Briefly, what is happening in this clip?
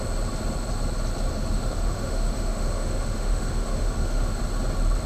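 Car alternator converted to a delta-wound permanent-magnet brushless DC motor, running steadily on its speed controller: an even hum with a thin steady high whine over it.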